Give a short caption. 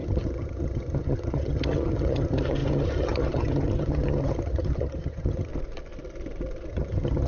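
Wind buffeting the microphone of a moving action camera, with scattered rattling clicks and a steady low drone as it travels over a gravel dirt track.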